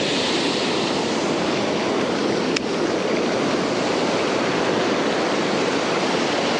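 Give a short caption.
Ocean surf breaking and washing up the beach: a steady, unbroken rush of waves.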